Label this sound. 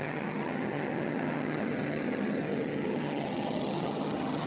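vehicle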